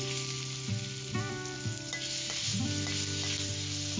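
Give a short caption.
Lumps of pangas catfish fat sizzling as they fry in a little oil in an aluminium karahi, the fish's own fat serving as the frying oil. A metal spatula stirs them, with a few sharp scrapes and taps against the pan.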